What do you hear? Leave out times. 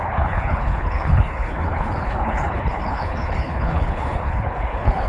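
Steady outdoor background noise, a low rumble with a hiss, with faint distant birdsong chirping throughout and a few small clicks.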